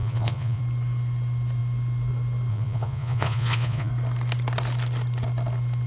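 Cellophane shrink-wrap on a DVD case crinkling and tearing as it is picked and pulled off by hand, in short bursts of crackles about half a second in and again from about three and a half to five seconds in.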